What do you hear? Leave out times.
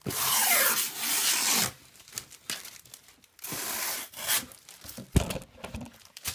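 Styrofoam shipping box scraping and squeaking against the inside of a cardboard carton as it is worked out by hand, with cardboard rustling, in irregular bursts separated by short pauses.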